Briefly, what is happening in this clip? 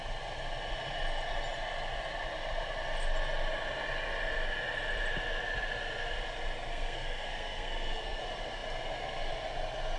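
Underwater ambient noise heard through a GoPro's waterproof housing at depth: a steady hiss with a low drone and faint tones that drift slowly in pitch.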